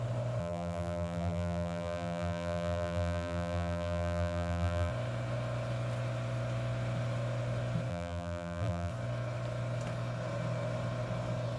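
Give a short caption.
LG Twin Wash Mini top-load washing machine running, its motor humming steadily as the drum turns the load of clothes.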